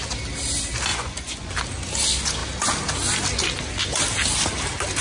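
Badminton rackets striking a shuttlecock during a doubles rally: a series of sharp hits, the two loudest a little under a second and a half apart in the middle, with players' shoes shuffling on concrete.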